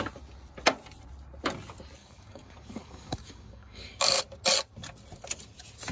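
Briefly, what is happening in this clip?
A ratchet wrench working a bolt, with bouts of rapid clicking, mixed with metal tool clanks and scrapes. A low steady hum runs underneath.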